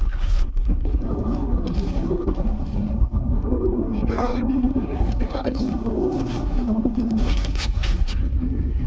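Wind buffeting the microphone on open lake ice. Over it, faint wordless voice sounds come in the middle, with two quick rise-and-fall glides, and there are a few brief handling knocks.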